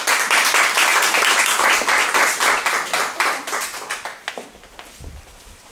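A small audience applauding, fast dense clapping that dies away over about five seconds.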